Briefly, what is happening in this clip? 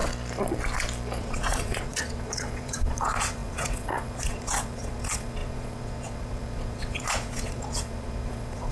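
Close-miked chewing of a soft-crusted stuffed pizza slice.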